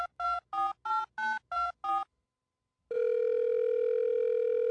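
Telephone keypad touch-tones: about seven quick two-note beeps, roughly three a second, as if a number were being dialled. After a short pause, a long steady phone tone starts about three seconds in.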